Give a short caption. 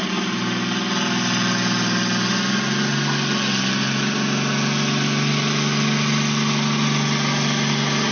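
Massey Ferguson pulling tractor's diesel engine running wide open under load as it drags the weight sled.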